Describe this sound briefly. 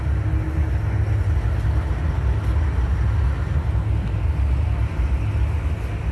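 Trucks and cars passing on the road, with a steady engine rumble.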